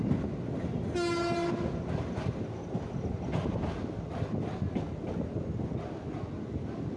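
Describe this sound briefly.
Passenger train running at speed, heard from aboard a coach: a steady rumble with wheels clacking over rail joints.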